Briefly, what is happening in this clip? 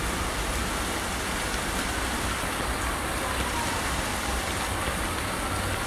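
Steady rain and wind in the fir trees, with a low rumble of wind on the microphone.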